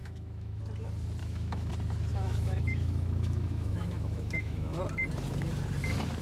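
Low, steady hum of a car running, heard from inside the cabin. Several short, high blips sound at intervals over it.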